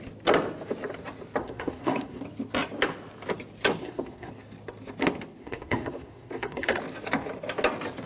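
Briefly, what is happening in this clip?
Irregular clicks, taps and knocks of gloved hands working aluminum AC condenser lines out of their plastic mounts.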